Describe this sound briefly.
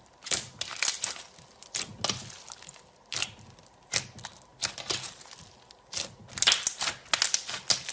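Green fluffy slime studded with small foam beads being poked, pressed and stretched by hand. It makes irregular sharp clicks and crackles.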